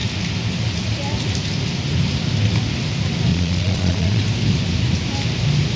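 Light drizzle falling steadily on a wet concrete lane: an even hiss of rain with a low rumble underneath.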